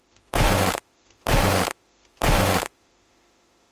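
A half-second snippet of harsh, hissing, distorted recorded sound from the InClip inverse-clipper microphone, played back four times in a row about a second apart, each time cut off abruptly.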